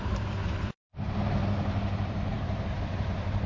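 Steady machine hum with a hiss, cut off completely for a moment about half a second in.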